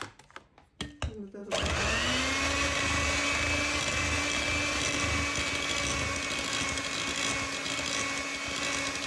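A few light knocks, then about two seconds in an electric hand mixer switches on; its motor whine rises briefly and then runs steadily as the beaters whip an egg into creamed butter and sugar.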